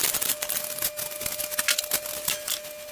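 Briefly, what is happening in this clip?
Pallet-wood boards being handled on a wooden workbench: many light clacks and knocks as the pieces are picked up, fitted together and set down.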